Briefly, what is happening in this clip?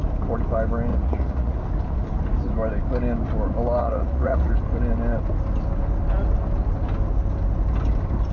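Low, steady rumble of a 1977 Jeep Cherokee driving slowly down a rough dirt track, heard from inside the cab.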